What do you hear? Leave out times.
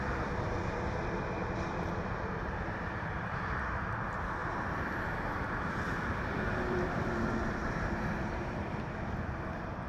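Steady rumble of vehicle engines running, with road and traffic noise.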